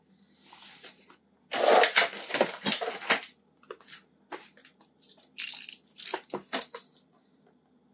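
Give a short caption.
Packaging being torn and handled during a phone unboxing: a series of short tearing and rustling noises with small handling clicks in between.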